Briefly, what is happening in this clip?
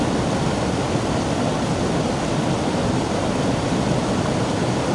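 Stream water rushing steadily down a sloping rock slab in a small cascade, a loud, even roar of white water.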